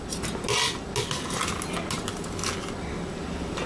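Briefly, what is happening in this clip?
A hand scoop gathering chopped celery off a cutting board and knocking against a glass bowl.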